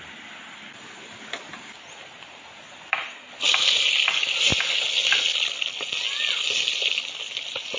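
Cooking pot over an open wood fire sizzling steadily as the food in it is stirred with a wooden spatula, with light clicks of the utensil against the pot. The sizzle starts abruptly about three and a half seconds in; before it there are only quieter outdoor sounds with a few faint clicks.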